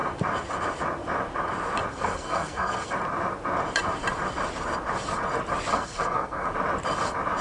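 Optimus Svea liquid-fuel stove burning with a steady hiss, with irregular crunching and scraping as hands scoop and pack snow into a cup.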